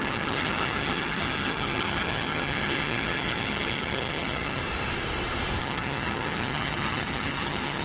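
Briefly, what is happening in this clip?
A long train rolling past on the track.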